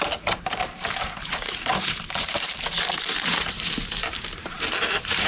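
Clear protective plastic film being peeled off a painted RC truck body shell, crinkling and crackling irregularly.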